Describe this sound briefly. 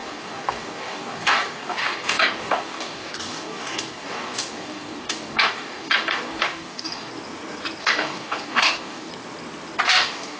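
Ice cubes batted by cats' paws, clattering and skittering across a vinyl kitchen floor: irregular sharp clicks and knocks, sometimes several in quick succession, with short gaps between.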